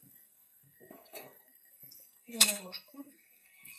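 A metal fork clinks against a frying pan a couple of times, the loudest clink about two and a half seconds in.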